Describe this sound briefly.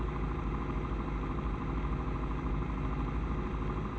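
Steady drone of a light single-engine propeller plane's piston engine, heard inside the cabin with wind noise, throttled back to about 1700 rpm for the landing approach.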